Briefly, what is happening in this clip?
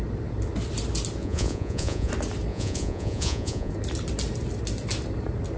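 Two small dogs' claws clicking and pattering on a hardwood floor as they play and scramble: a maltipoo and a miniature labradoodle puppy. The clicks are irregular and come over a steady low hum.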